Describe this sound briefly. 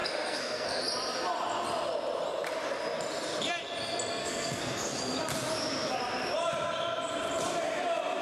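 Futsal being played on an indoor court: the ball being kicked and bouncing on the floor amid players' shouts, all echoing in a large sports hall.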